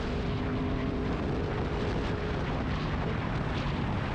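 Motorcycle riding at highway speed, recorded on the bike's own camera: a steady rush of wind noise over the microphone with the engine's low drone underneath.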